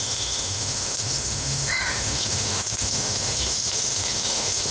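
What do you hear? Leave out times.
Chopped onions sizzling in hot oil in a clay pot, stirred with a wooden spatula that knocks against the pot now and then.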